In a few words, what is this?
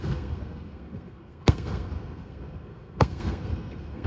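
fireworks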